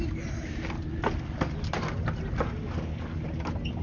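Sneakers stepping and shuffling on wooden dock boards, a few irregular knocks, over a steady low rumble.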